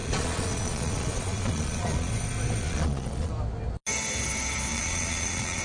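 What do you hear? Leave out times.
Pneumatic folding doors of city buses opening and closing in three short clips, with hisses of compressed air over the vehicle's steady low hum.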